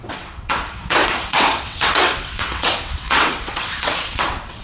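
Hockey stick fitted with an off-ice blade wrap stickhandling a puck on plastic dryland tiles: a quick run of sharp, uneven clicks, about two to three a second, as the blade taps the puck from side to side.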